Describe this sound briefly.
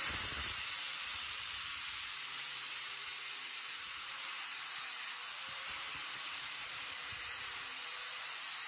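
Angle grinder with a metal blending disc running continuously as it grinds a cope into a hollow plastic quarter round, its steady whine dipping briefly in pitch now and then as the disc bites.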